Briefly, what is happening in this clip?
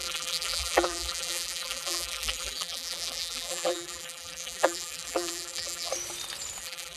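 Garlic and green onion sizzling in oil in a metal wok, with a metal spatula knocking and scraping against the pan and making it ring briefly.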